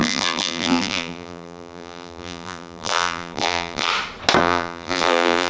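An open metal tin knocked against a stainless steel saucepan to shake its contents loose. A ringing metallic clang opens, followed by a quick run of clicks, then four sharp knocks and a longer scraping noise near the end.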